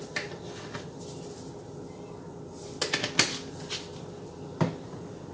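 Garlic salt being shaken from a spice shaker over the ribs: a few short rattling bursts, the loudest about three seconds in, and a single click near the end.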